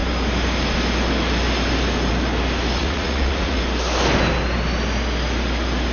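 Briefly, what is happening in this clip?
Flight-simulator engine sound of a Bombardier CRJ regional jet's rear-mounted turbofans in the climb after takeoff: a steady jet rumble with a thin high whine.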